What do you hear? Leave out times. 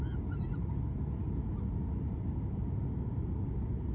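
Steady, loud rumble of airflow and the engines in the cabin of a Boeing 737 MAX 8 on final approach, heard from a window seat over the wing.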